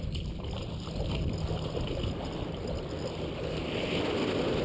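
Ocean surf washing up the beach, swelling louder near the end as a wave breaks and runs up the sand.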